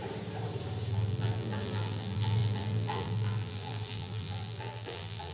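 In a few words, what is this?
frying pan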